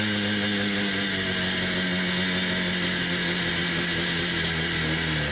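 Yamaha Blaster's single-cylinder two-stroke engine running at a high, steady idle with the quad standing still. Its pitch sags slowly over a few seconds and drops lower near the end. The rider suspects something is sticking open to make it run like that.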